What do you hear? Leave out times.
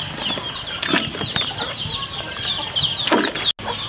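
Chickens clucking.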